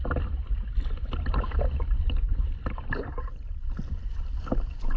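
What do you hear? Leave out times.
Water splashing and sloshing close to the microphone in irregular bursts, over a steady low rumble.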